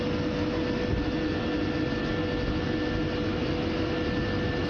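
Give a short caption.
Automatic date bubble-washing machine running: a steady machine hum with a constant whine, over an even rush of churning water and air.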